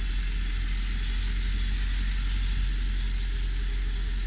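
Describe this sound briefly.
Ford 7.3 L Power Stroke turbo-diesel V8 idling steadily.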